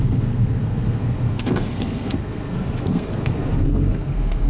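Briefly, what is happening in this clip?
Mini JCW GP R53's supercharged 1.6-litre four-cylinder engine under way.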